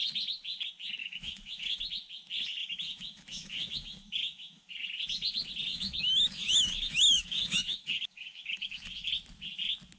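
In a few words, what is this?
bird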